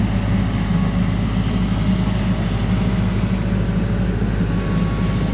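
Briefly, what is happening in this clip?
TYM 574 compact tractor's 55 hp diesel engine running steadily while it powers the backhoe digging in muck.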